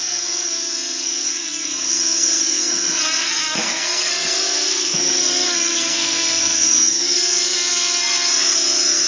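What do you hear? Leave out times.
Small 280mm racing quadcopter's four electric motors and propellers buzzing in low flight, the pitch wavering up and down as the throttle changes.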